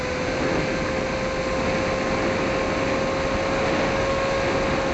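Small FPV plane's 2306 1600 KV brushless motor and propeller running at high throttle: a steady whine over rushing wind noise.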